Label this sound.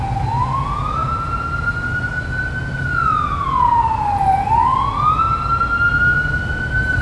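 siren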